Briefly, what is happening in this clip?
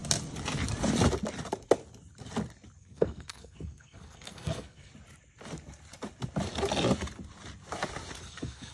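Cardboard rustling, scraping and knocking as a large bike box is torn open and a packaged children's bicycle is hauled out.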